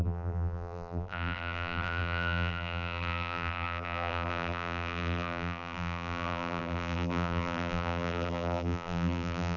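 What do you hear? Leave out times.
Jet roar from a Boeing 757-200's Rolls-Royce RB211-535E4 turbofans on final approach and landing, with a high whine that falls slowly in pitch.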